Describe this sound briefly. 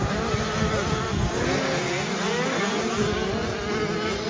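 Motocross bike engine running hard, its pitch rising and falling again and again with the throttle and gear changes.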